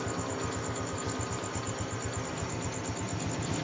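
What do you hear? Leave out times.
An engine idling steadily, with an even low pulse.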